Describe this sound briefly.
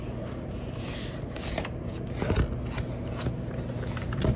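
A paper booklet being opened and handled, its pages rustling and flicking, with a few sharp clicks spread through.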